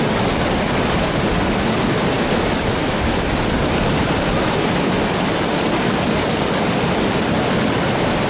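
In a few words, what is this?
waterfall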